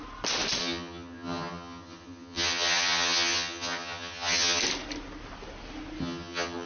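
A small tent being taken down: its poles clack and rattle as they are pulled out, with sharp clicks about half a second in and a louder clatter around the middle, between stretches of rustling tent fabric and footsteps.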